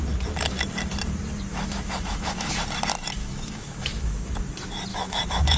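Cleaver cutting through a large fish along its backbone on a wooden chopping block: a run of short scraping clicks and crunches.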